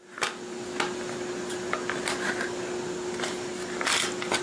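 Light plastic clicks and taps of a small calculator's plastic case being handled as its back cover is lifted off, starting after about half a second of dead silence; the loudest is a quick double click about three and a half seconds in. A faint steady hum lies underneath.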